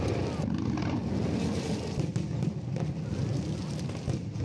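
Fireworks display: several sharp bangs of shells bursting, three in quick succession about two seconds in and another near the end, over a continuous low rumble.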